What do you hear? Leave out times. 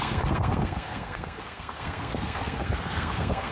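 Wind buffeting the microphone over the rush of choppy sea along the hull of a sailing yacht under sail.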